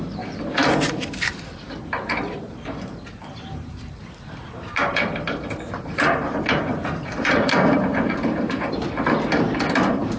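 Irregular clicks and knocks of hand work on metal parts, coming at uneven intervals with a few louder strikes.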